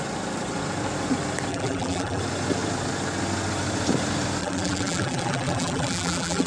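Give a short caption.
A van's engine running steadily, with a few faint clicks.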